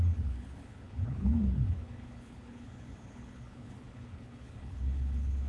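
WLKATA MT4 robot arm's joint motors running as the arm swings. A low hum stops shortly after the start. About one and a half seconds in, a whine rises and falls in pitch as a move speeds up and slows down. Another low hum starts near the end.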